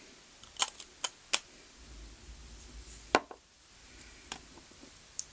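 Small makeup items being handled: a lipstick tube and other products tapped and set down, giving a few sharp clicks about half a second in and one more in the middle, with a brief low rumble of handling noise between them.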